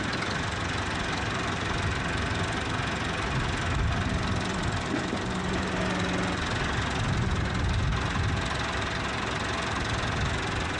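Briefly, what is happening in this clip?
Farm tractor's engine running steadily as it works its front loader.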